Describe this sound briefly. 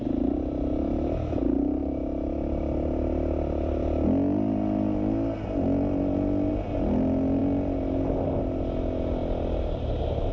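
Honda 350X's engine running hard under throttle, its pitch wandering up and down.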